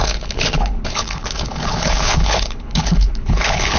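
Foil-wrapped baseball card packs rustling and crinkling as they are pulled out of a cardboard box, with scattered light clicks and knocks.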